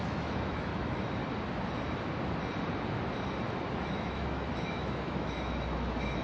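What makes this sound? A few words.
train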